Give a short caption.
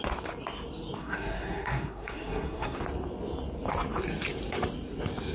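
Irregular light clicks and knocks of handling, a few sharper than the rest, over a faint room background.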